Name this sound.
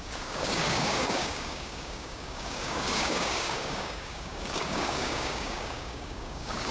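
ocean waves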